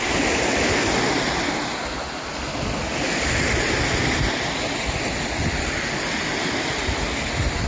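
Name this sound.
lake waves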